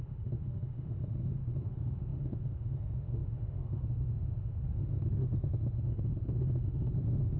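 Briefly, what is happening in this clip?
Steady low outdoor rumble picked up by a webcam microphone.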